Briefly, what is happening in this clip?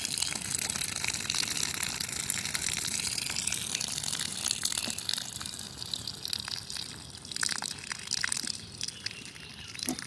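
Pasta water boiling hard in a camping pot on a gas canister stove, a steady dense hiss and bubbling.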